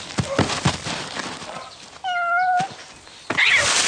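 A couple of sharp slap-like hits in the first second, then a single cat meow, fairly level in pitch and about half a second long, a little over two seconds in. A short harsh noise follows near the end.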